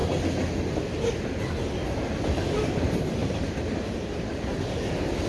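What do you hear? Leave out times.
Norfolk Southern freight train of open-top hopper cars passing at close range: a steady rumble of steel wheels on rail.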